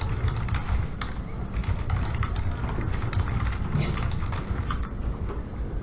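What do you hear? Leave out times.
Laptop keyboard typing: quick, irregular key clicks from several people at once, over a low steady room rumble.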